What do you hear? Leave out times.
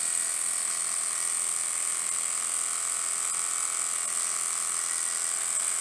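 Small model horizontal mill steam engine running steadily at speed: a fast, even whir of its flywheel and crank over a constant high steam hiss.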